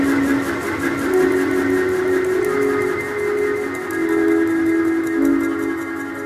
Six notes played on a pad, for a distorted, granular effect.